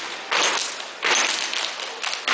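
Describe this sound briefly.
Step team stepping.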